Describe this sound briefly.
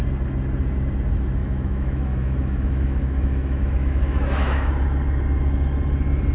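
Car driving at steady speed, heard from inside the cabin: a steady low engine and road rumble with a faint engine hum.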